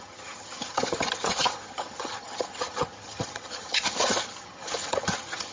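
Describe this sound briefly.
Kitten's claws scratching and paws knocking on the cardboard box as it plays, in irregular scrabbles and knocks.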